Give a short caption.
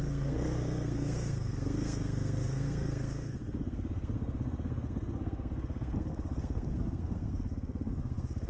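KTM dirt bike engine running while riding.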